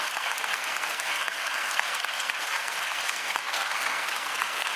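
Audience applauding: steady, even clapping from many hands.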